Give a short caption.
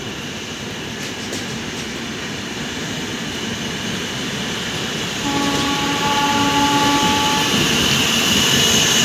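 Passenger coaches rolling along the rails, their rumble and wheel noise growing steadily louder.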